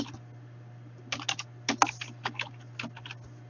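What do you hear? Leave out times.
Computer keyboard typing: irregular keystrokes in short clusters over a steady low hum.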